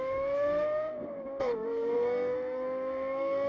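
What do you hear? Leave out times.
Car engine revving up under acceleration.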